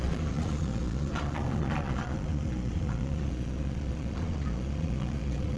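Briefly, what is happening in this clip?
Diesel engines of hydraulic crawler excavators running under digging load, a steady heavy drone.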